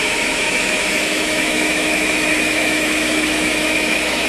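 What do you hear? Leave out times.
Lydsto W2 robot vacuum running at maximum suction on a shag rug.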